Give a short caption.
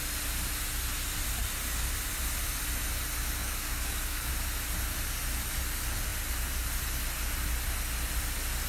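Kato mini excavator's diesel engine running steadily close by, a low rumble under a loud, even hiss.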